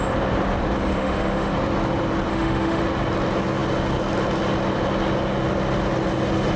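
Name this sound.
diesel locomotive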